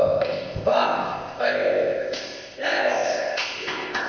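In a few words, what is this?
man shouting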